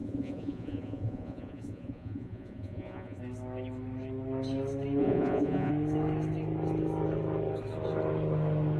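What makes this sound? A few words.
propeller airplane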